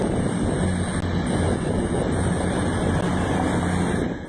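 East Midlands Railway Class 222 Meridian diesel multiple unit running past, a steady rumble with a low engine drone, with wind on the microphone. It fades out quickly near the end.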